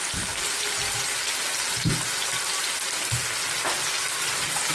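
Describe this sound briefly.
Sliced onions and whole spices frying in oil in a nonstick pan: a steady, fairly quiet sizzle as the onions cook toward brown.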